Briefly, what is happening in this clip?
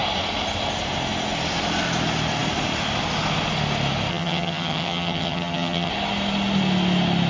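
Jet engines of a Boeing 737 on landing rollout, a steady rushing noise over a low drone.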